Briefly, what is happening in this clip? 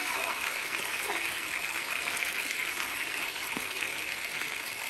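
Chicken pieces deep-frying in hot oil in a wok, a loud, steady sizzle.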